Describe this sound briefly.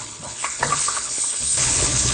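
Sliced onions sizzling as they sauté in hot oil in a wok, stirred with a spatula that scrapes and taps against the pan.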